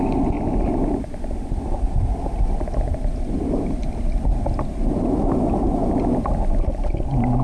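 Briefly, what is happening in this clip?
Muffled underwater sound of water moving around a submerged camera: a continuous low rumbling and gurgling.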